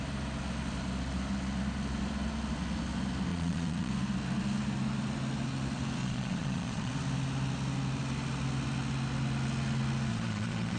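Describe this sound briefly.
Caterpillar 302.7D CR mini excavator's diesel engine running steadily at working speed while it digs and swings.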